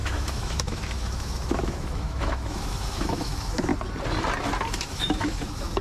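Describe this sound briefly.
TOMRA reverse vending machine for cans and plastic bottles running with a steady low hum, amid repeated clinks and knocks of empty cans and bottles being handled and fed into its intake.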